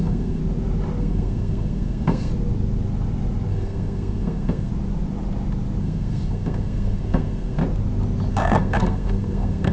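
A steady low mechanical hum, with scattered light clicks. A short cluster of sharp clicks and rattles comes about eight and a half seconds in and again just before the end, from wires being handled at a terminal strip.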